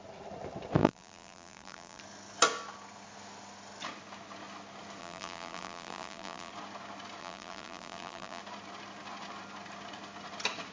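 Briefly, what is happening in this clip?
Rock-Ola Max 477 jukebox's record-changing mechanism running between records.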